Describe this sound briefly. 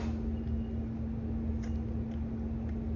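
Steady low machine hum of room equipment.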